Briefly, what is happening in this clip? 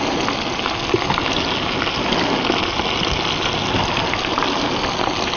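Dry-battered crappie pieces frying in hot oil in an electric deep fryer, just dropped in: a steady sizzle with scattered pops and crackles.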